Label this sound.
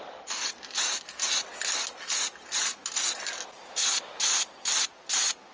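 spray can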